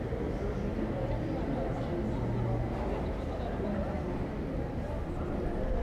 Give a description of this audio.
Place métropole, à la fin passage du petit train touristique, brouhaha de terrasse de bar, travaux.